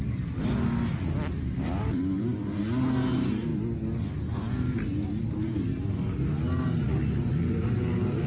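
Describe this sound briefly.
Several motocross bikes racing past on a dirt track. The engines rise and fall in pitch as they accelerate and back off, with no break throughout.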